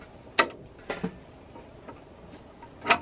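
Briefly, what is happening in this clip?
About six scattered sharp clicks and taps, spaced unevenly, from hands handling the parts of an embroidery machine.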